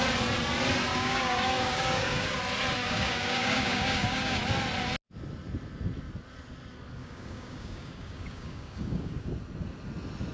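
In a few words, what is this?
drone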